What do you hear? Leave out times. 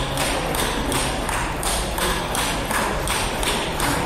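Table tennis balls clicking off bats and tables from play elsewhere in the hall.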